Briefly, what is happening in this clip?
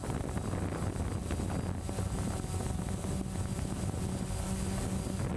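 DJI Phantom quadcopter's four electric motors and propellers running in flight, a steady buzzing hum heard close up from its onboard camera, with wind on the microphone.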